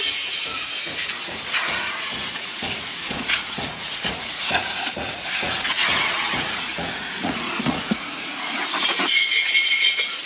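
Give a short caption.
Jet of water hissing steadily as it sprays and splashes against a bare metal Yamaha 125ZR swing arm, washing it down before painting.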